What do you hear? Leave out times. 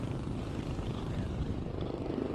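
Street traffic heard from a moving bicycle.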